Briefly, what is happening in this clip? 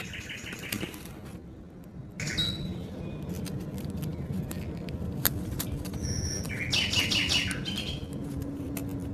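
Die-cut pieces being pressed out of a 3D puzzle sheet by hand: scattered sharp snaps and clicks, with several short stretches of high squeaky rubbing as the pieces are pushed through the board.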